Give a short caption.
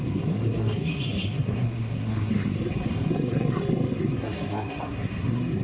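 A motorcycle engine running.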